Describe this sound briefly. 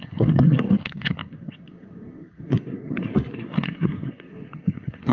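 Water gurgling and sloshing around a camera held underwater.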